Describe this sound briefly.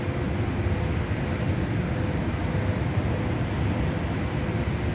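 Steady machinery hum from the standing EH500 electric locomotive, with a faint steady whine in it.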